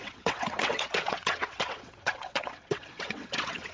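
Shallow water sloshing and splashing as hands and a stick work in it, with irregular small knocks and splashes throughout.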